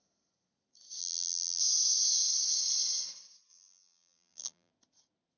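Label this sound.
electric drill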